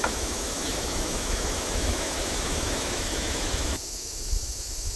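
Steady outdoor noise with wind rumbling on the microphone. The noise thins abruptly about four seconds in.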